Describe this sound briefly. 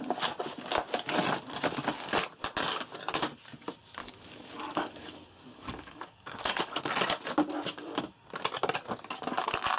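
Clear plastic blister packaging being handled and prised open, crinkling and crackling in dense, irregular bursts.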